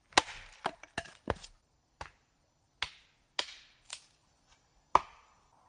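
Hatchet chopping wood on a stump chopping block: about nine sharp strikes at an uneven pace, the last one about five seconds in.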